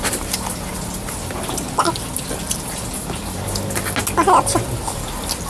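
Mostly quiet room with faint clicks and rustles of hands picking apart a sandwich, and chewing. Near four seconds in there is a sharp click followed by a short voice-like sound.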